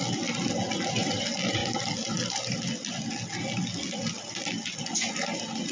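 Amrutha tabletop wet grinder running, its stone rollers churning thick batter in the rotating drum with a steady, wet churning sound.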